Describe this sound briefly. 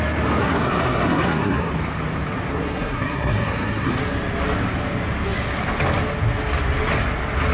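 McNeilus automated side-loader garbage truck working curbside bins: its diesel engine runs steadily and rises and falls in pitch several times, with sharp bangs scattered throughout as bins are handled and dumped. There are also air brake hisses.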